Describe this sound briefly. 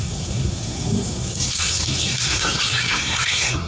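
Milk poured from a jug into a hot nonstick pan of roasted broken wheat (dalia).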